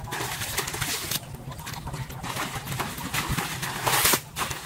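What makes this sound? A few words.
water splashing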